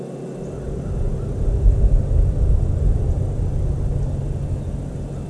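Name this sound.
ambience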